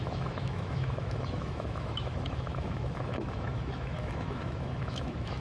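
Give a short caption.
Wooden ladle scooping pork leg stew from a metal pot and pouring it into a clay pot, the broth splashing and pouring.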